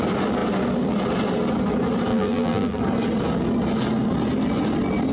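Airbus A321-200's twin jet engines at takeoff power as the airliner climbs out after departure, a steady, loud noise.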